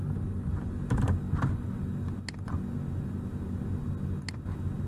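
A few scattered computer keyboard keystrokes, irregularly spaced clicks a second or more apart.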